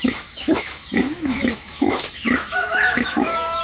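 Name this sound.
pig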